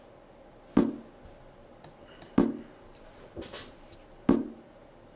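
Sharp clicks as moves are made in an online blitz chess game: three loud ones about a second and a half to two seconds apart, with a few fainter clicks in between.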